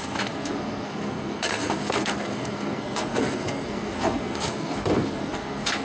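Steady hum of an air conditioner running, with about eight light clicks and knocks scattered through it.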